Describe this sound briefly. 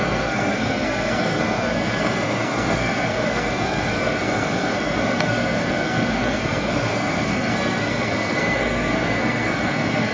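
Handheld craft heat gun running steadily, its fan blowing hot air to dry fresh paint, with a thin steady whine over the rush of air.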